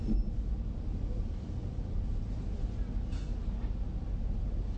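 A harbour ferry's engines running with a steady low rumble, heard from inside the cabin as the boat moves slowly alongside the pier while berthing.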